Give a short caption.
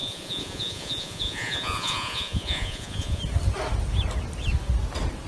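Ducklings peeping faintly in runs of quick, high, evenly spaced peeps, with a few louder calls among them.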